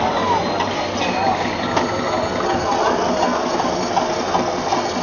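Crowd murmur: many people talking indistinctly at a distance over a steady background hum, with no single voice standing out.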